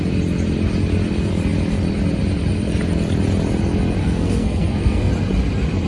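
Small boat engine running steadily with an even low drone, the engine speed not changing.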